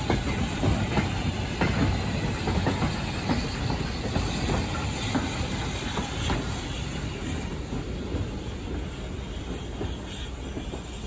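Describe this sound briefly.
Small steam tank engine shunting goods wagons: the wagons roll and clatter over the rails with scattered short clicks and clanks. The sound slowly fades as the train moves away.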